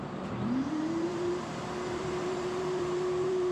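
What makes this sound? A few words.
shop vacuum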